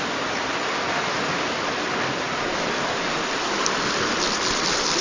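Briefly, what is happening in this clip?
Steady rush of a shallow river flowing among boulders, heard close to the water.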